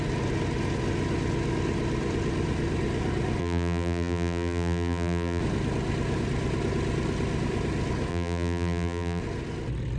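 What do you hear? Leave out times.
Vought Corsair's Pratt & Whitney R-2800 radial engine running steadily on the ground, turning the propeller at low power.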